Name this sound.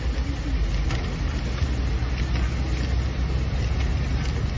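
car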